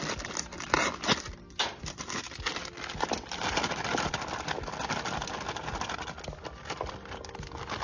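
Crinkling plastic bag of frozen edamame being handled and shaken out, with the pods sliding out onto a plate.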